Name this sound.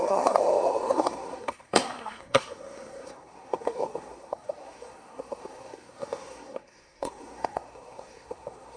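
skateboard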